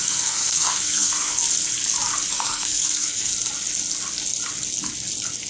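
Caramelised sugar and butter sizzling and bubbling in a nonstick pan as it is stirred: a faint, steady hiss dotted with small pops.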